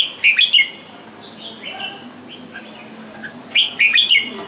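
Red-whiskered bulbul singing: two short, loud bursts of quick chirpy notes, one just after the start and another near the end, with a few softer notes between.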